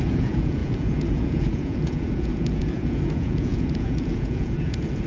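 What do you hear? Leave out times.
Steady low roar inside a jet airliner's cabin as it rolls along the runway just after touchdown: engine and runway rumble, with a few faint cabin rattles.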